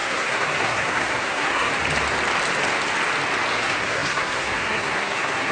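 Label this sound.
audience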